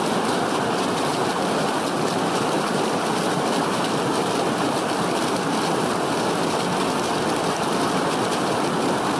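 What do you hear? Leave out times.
Small stream cascading steeply over rocks down a grassy bank.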